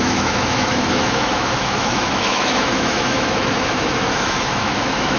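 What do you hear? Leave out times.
Street traffic and truck engines running: diesel work trucks running while cars drive past.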